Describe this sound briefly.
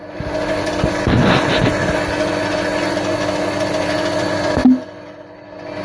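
Small metalworking lathe running steadily, its chuck spinning while the hex head of a steel bolt is turned down round.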